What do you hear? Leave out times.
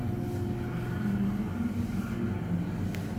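Sigma elevator car travelling down between floors, heard from inside the car.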